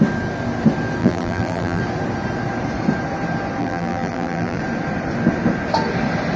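Amtrak Superliner bilevel passenger cars rolling slowly past on steel wheels: a steady rumble with a series of sharp knocks as wheels cross rail joints, the loudest three in the first second and a half. A faint steady high whine runs through the first half.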